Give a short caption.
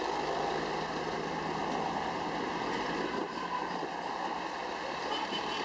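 Jeepney's diesel engine running and steady road noise, heard from inside the moving jeepney.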